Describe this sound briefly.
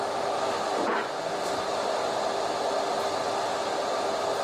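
Steady fan noise with a constant hum from a fan and an arc welder pushing about 100 amps through overloaded cable connectors.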